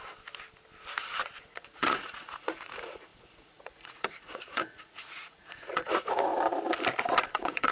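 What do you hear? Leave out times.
Handling noise of a camera rubbed against fabric: irregular scraping and rustling broken by many sharp clicks and knocks.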